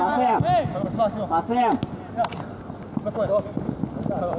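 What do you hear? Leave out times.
Football being kicked during play, sharp thuds at irregular intervals, with players and coaches shouting across the pitch.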